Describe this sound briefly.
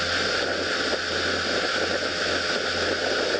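Pontoon boat's motor running steadily under way at speed, a constant low drone under a loud rush of water and wind.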